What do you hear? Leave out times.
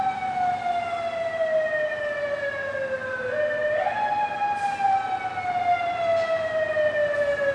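Fire truck siren winding down in long, slow falling glides.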